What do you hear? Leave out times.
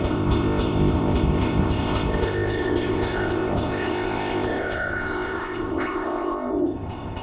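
A train going by.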